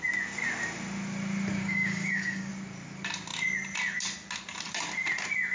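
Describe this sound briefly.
Plastic bottles handled and a trigger-spray head fitted onto a plastic bottle.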